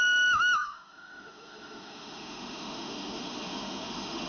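Departure whistle of the steam locomotive LMS Ivatt Class 2MT 46512: one long high note that ends with two quick dips in pitch within the first second. Then a steady hiss of escaping steam from the engine, slowly growing louder.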